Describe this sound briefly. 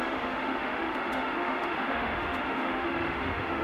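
Long freight train running past.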